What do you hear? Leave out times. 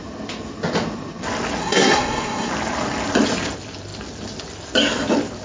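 A spatula stirring chickpea curry in a metal kadai.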